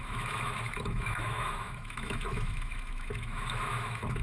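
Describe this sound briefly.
Single scull being rowed at a steady low rate of 17–18 strokes a minute: water rushing past the hull.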